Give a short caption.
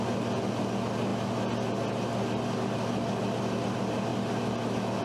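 Softy (soft-serve) ice cream machine running while ice cream is dispensed into a cup: a loud, even mechanical hum with several steady low tones.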